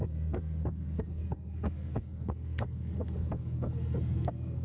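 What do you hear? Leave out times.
KiHa 185-series diesel railcar under way.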